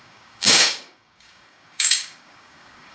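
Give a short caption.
A single shot from a Crosman 1875 Remington CO2 BB revolver.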